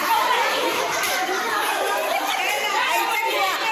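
A crowd of women and children talking and calling out at once, many voices overlapping.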